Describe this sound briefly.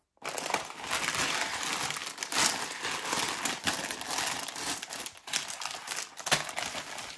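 A cardboard Lego box being opened and emptied onto a wooden table: knocks and thunks of the box and its contents, with tearing of the flaps.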